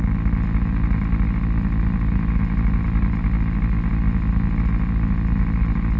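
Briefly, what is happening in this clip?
Off-road vehicle engine running at a steady speed, a constant low drone that hardly changes.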